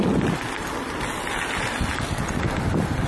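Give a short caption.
Wind buffeting the microphone and the rattle and road noise of a bicycle rolling along an asphalt path.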